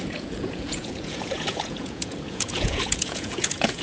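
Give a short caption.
Hooked northern pike splashing at the water's surface as it is reeled in and landed.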